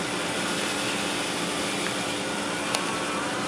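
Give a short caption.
Bicycle-chain kinetic sculpture running: a steady electric-motor hum with chains and sprockets whirring.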